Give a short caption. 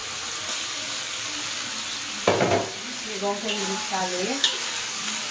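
Ground chilli-and-turmeric spice paste sizzling as it fries in oil in a wok while raw grouper pieces are added and stirred in with a metal spatula.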